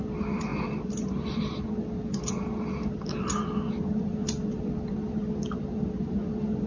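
A plastic squeeze bottle of blue cheese dressing held upside down and squeezed over a chicken nugget, giving a few faint, scattered clicks over a low steady hum.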